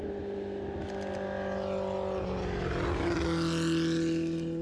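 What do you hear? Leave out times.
Engines of classic rally cars running on a mountain road, the note rising and falling as they climb.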